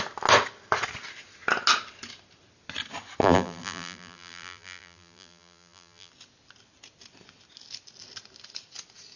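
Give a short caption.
The wooden handle of an old hand drill is scrubbed against an abrasive pad on sandpaper.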